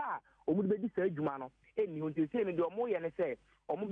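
A man speaking over a telephone line; his voice sounds thin and narrow.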